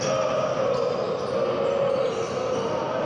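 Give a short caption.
Basketball being dribbled on a hardwood court during live play, the bounces ringing in a large hall over a steady din of voices.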